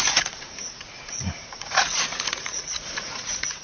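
Rustling and crackling of someone moving through grass and dry leaves while handling a mesh net bag of fish. The bursts come near the start and again about two seconds in, over a faint steady high-pitched insect drone.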